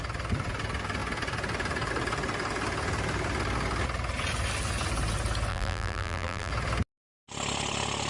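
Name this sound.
tractor engine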